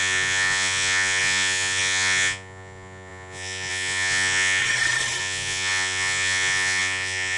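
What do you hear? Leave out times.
Steel blade being sharpened on the grinding wheel of a homemade grinder driven by a washing-machine motor: a loud grinding hiss, broken by five short pauses when the blade is lifted off, with the motor's steady hum running underneath.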